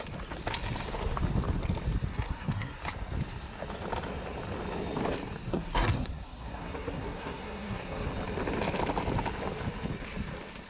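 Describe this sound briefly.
Mountain bike riding down a rough dirt forest trail: continuous tyre noise and frame and chain rattle, with wind on the microphone. Sharp knocks come now and then as the bike hits bumps and roots.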